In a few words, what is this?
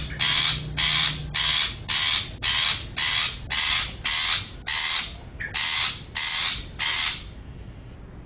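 shrike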